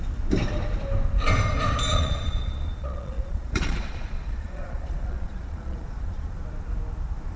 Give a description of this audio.
heavy diesel engines move container waggons around, everything is vibrating